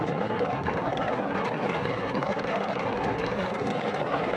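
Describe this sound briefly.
Steady road and wind noise of a car driving at speed, an even rushing with no breaks.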